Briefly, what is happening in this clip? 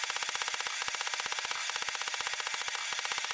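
Hand hammer striking a white-hot cable Damascus billet on a steel anvil in runs of quick blows with a few short pauses, forge-welding the layers. Under the blows runs the steady hiss of a gas forge burner.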